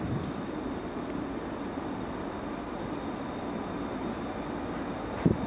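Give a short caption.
Korail Class 311000 electric multiple unit running through the station at speed without stopping.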